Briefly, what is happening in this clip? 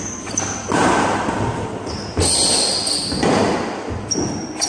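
Badminton rally.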